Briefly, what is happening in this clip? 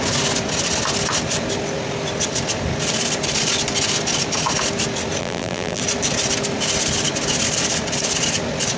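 Thin metal pick scraping and clicking in the tube openings of a truck radiator core as the tubes are cleaned out: irregular scratching with a few sharp, ringing metallic ticks. A steady hum runs underneath.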